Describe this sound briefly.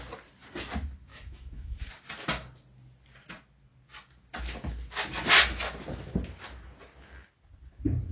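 Black steel-framed glass loft door being swung open and shut.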